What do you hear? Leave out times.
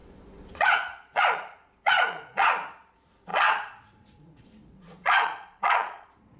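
English Springer Spaniel puppy barking: a series of short, high yaps, falling in pitch and mostly coming in pairs, that the puppy aims at an older dog as 'singing' to it.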